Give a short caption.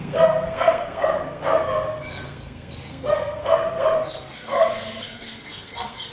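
A dog barking in short, repeated barks, in several runs.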